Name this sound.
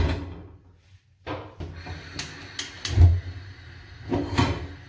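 gas stove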